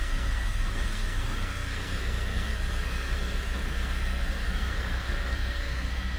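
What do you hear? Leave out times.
Road traffic: a motor vehicle's engine running with a steady low rumble.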